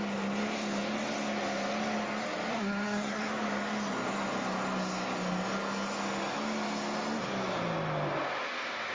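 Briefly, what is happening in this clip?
Pulling tractor's engine running hard under load.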